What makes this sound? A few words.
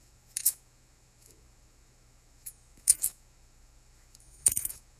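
coins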